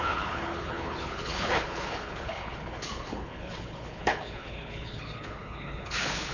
Ciaotou - Beverage stores
in the Beverage stores, Traffic Noise, Sony ECM-MS907, Sony Hi-MD MZ-RH1
橋頭區 (Ciaotou), 高雄市 (Kaohsiung City), 中華民國, 29 March 2012